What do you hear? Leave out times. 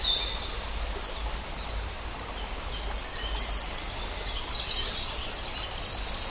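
Birdsong ambience: birds chirping and calling on and off over a steady soft hiss.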